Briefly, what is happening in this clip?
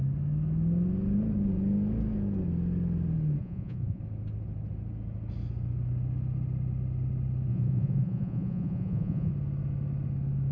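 Truck engine heard from inside the cab, revving up as it pulls away, its pitch climbing, dipping briefly and climbing again before falling back.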